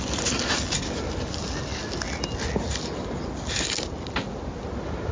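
Gloved fingers rubbing and scraping grime from around the pistons inside a motorcycle brake caliper: irregular scratchy scuffs, with a longer, louder one about three and a half seconds in.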